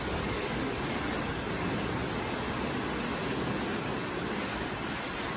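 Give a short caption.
High-pressure water jets from a Liquid Force touchless car wash gantry spraying down a car: a loud, steady rush of spray that holds at one level.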